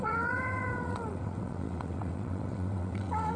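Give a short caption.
A cat meowing several times in long, drawn-out calls.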